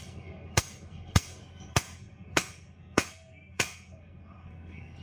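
Hammer blows on a steel link pin of a CAT 120H motor grader's tandem drive roller chain, laid across a wooden block: seven evenly spaced strikes, a little under two a second, each ringing briefly, then one faint knock a couple of seconds later.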